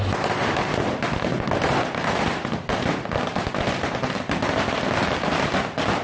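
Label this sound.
firecracker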